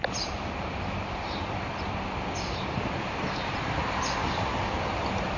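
Steady low mechanical hum, with a single sharp click about a third of half a second in and faint, irregular high chirps scattered through.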